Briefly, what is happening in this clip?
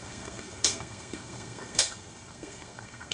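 Pot of chicken tinola soup boiling at a rolling boil, a steady bubbling hiss.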